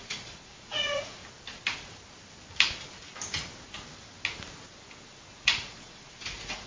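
A domestic cat gives one short meow about a second in, amid scattered light clicks and taps.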